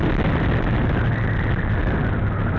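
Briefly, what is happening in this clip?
Motorcycle and scooter engines in dense city traffic under a steady rush of road noise.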